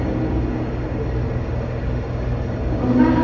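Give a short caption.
KiHa 283 series diesel train rumbling along.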